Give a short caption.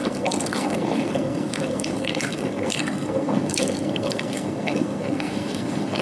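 Close-miked eating sounds of two people biting and chewing flaky laccha paratha and chicken curry by hand. Irregular small smacks and crunches.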